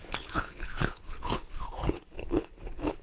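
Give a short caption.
Hard frozen ice being bitten and crunched, heard close up on a clip-on microphone: a continuous run of rapid, irregular crackly crunches as chunks are chewed.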